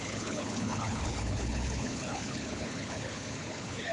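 Street traffic: a motor vehicle's engine running nearby, its low rumble swelling about a second in and easing off again, over steady outdoor background noise.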